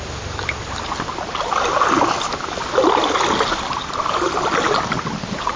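River water sloshing and gurgling close to the microphone, stirred by the angler's hands and movements at the water's edge, in a few irregular swells about one and a half, two and a half and four and a half seconds in.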